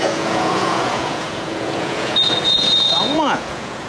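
Motor scooter passing close by on a street, its engine rising and fading over about two seconds. A brief high-pitched tone follows about two and a half seconds in.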